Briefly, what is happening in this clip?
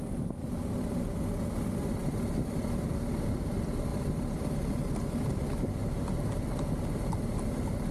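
Motorcycle riding at steady speed: a constant low engine rumble under wind and road noise.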